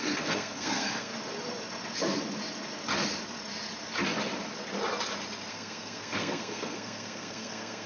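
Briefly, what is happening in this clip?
Automated side-loading garbage truck with a natural-gas engine emptying wheelie carts: the engine runs steadily under repeated clanks and bangs of the lifting arm and carts, with short air hisses between them.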